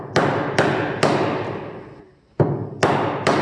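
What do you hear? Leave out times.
A steel hammer striking the handle of a Narex mortise chisel, driving it into a wooden block to chop a mortise.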